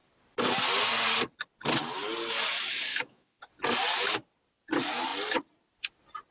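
Deep breaths taken close to a microphone: four rushes of breath, in and out twice, the exhales carrying a slight voiced sigh, each starting and stopping sharply. A couple of faint clicks follow near the end.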